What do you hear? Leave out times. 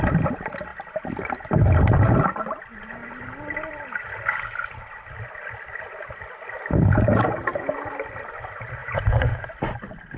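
Pool water sloshing and gurgling around a camera held underwater beside a swimmer doing breaststroke.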